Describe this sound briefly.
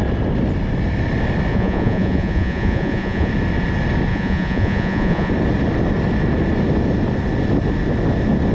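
A motor vehicle travelling at a steady speed: a constant engine drone with road and wind rush, and a steady high whine over it.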